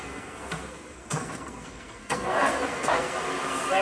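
Sharpe 18" x 80" gap bed engine lathe at its headstock speed-change levers: a few metallic clunks from the gear levers, then a little over two seconds in the spindle drive is engaged and the headstock gearing starts running, clearly louder, at a new spindle speed.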